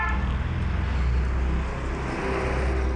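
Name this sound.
cattle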